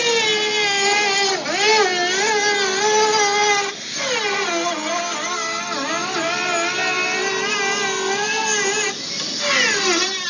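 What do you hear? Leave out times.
Handheld power tool grinding on the car's body panel, a high whine whose pitch wavers up and down as it is pressed into the work over a hissing grind.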